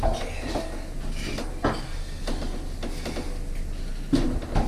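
Irregular knocks and clunks from a cast iron bathtub being hauled by a strap and levered with a wooden board, with one sharp knock about two seconds in.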